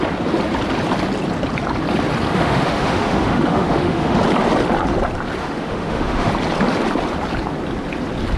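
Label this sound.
waves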